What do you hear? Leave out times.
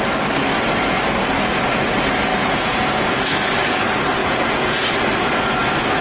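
Steady roar of a forced-air furnace heating steel harrow discs, together with running workshop machinery and a faint steady hum.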